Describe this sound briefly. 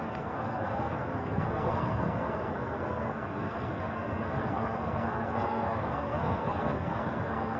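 Wind noise on the microphone and a bicycle's tyre rumble while riding along a city street at about 20 km/h, with a few light rattling clicks early on.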